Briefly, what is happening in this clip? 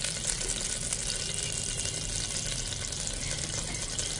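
Ghee melting in a hot pressure cooker on a gas burner.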